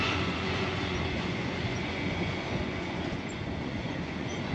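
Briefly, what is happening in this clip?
Narrow-gauge cattle train rolling past, its wagons clattering over the rail joints with some high wheel squeal.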